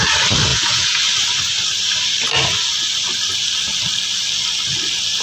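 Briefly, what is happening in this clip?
Doughnuts deep-frying in hot oil: a steady high sizzle.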